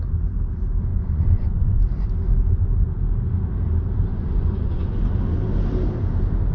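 Low, steady rumble of tyre and road noise inside the cabin of a Volvo EX30 Twin electric car, growing slightly louder as the car speeds up from about 25 to 42 km/h.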